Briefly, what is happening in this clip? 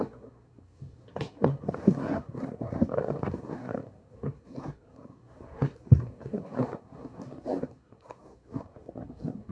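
Laces being pulled and tightened through the eyelets of new hockey-style ice skates.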